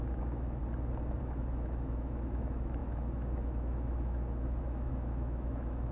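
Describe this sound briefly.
Volvo FMX truck's diesel engine and road noise heard from inside the cab while cruising, a steady low drone with no change in pitch.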